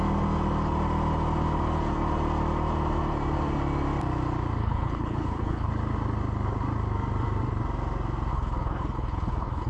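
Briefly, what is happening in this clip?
CFMOTO CForce 600 ATV's single-cylinder engine running under way on a trail.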